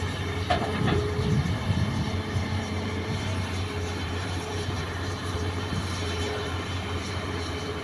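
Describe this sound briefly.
Hitachi hydraulic excavator's diesel engine running steadily under load with a steady hydraulic whine as the machine swings and digs.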